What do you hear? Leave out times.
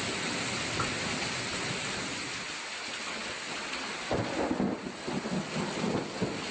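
Thunderstorm: steady heavy rain with long rolling rumbles of thunder that swell and fade several times.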